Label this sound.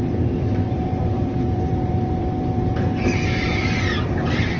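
train door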